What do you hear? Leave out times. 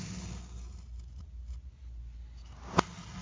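Packed kinetic sand being sliced with a hollow-edge santoku knife: two faint, grainy hisses as the blade is drawn down through the sand block.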